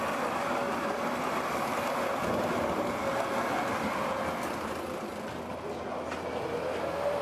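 O scale model train running along its track, a steady rolling rumble of wheels on rails with a faint humming tone that wavers in pitch. It eases off a little about five and a half seconds in, then picks up again.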